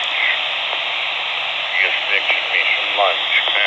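Handheld FM radio's speaker playing a weak repeater signal: a steady hiss with faint, broken voices buried in it, too weak to make out. This is the sign of a marginal signal at the edge of range.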